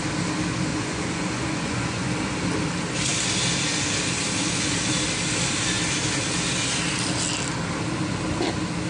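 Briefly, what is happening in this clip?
Beech mushrooms and snow peas sizzling in a hot stainless steel wok, with a spatula scraping and tapping against the pan from time to time.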